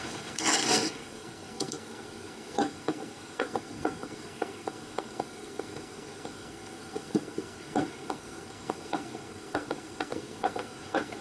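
Screwdriver driving a mounting screw that fastens an STK4162II amplifier module to its aluminium heatsink: sharp, irregular metallic clicks as the blade seats and turns in the screw head, after a brief rustle about half a second in.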